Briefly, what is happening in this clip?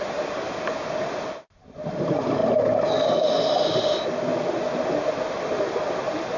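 Scuba diver breathing through a regulator underwater, heard through the camera housing.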